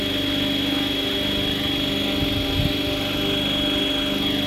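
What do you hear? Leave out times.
Radio-controlled 500-size scale UH-1H Huey helicopter running on the ground at a steady rotor speed after spool-up: a steady high motor whine over a pulsing rotor beat.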